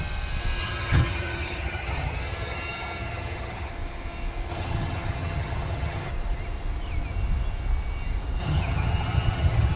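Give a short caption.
Electric brushless motor and propeller of a small foam RC flying wing whining in flight.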